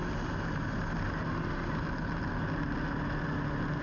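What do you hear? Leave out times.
Vehicle engines running steadily, their pitch wavering up and down a little.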